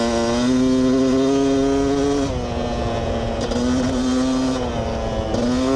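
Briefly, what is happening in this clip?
Beta 300RR two-stroke enduro motorcycle engine revving under way, its pitch climbing and dropping again and again as the throttle opens and closes. Wind rush sits beneath it.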